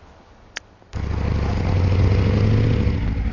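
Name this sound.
motorcycle engine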